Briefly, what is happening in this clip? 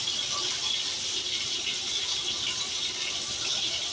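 Steady crackling sizzle of food frying in a skillet on an electric stove.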